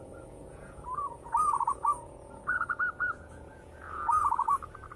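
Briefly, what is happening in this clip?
Zebra dove (Javanese perkutut) cooing over and over.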